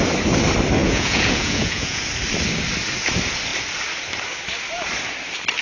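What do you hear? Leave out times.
Wind rushing over the camera microphone and the scrape of sliding on snow during a downhill run.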